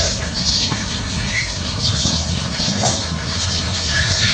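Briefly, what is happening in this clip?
Eurasian tree sparrows chirping together in a dense, continuous chatter of short high notes, typical of a flock gathering to roost.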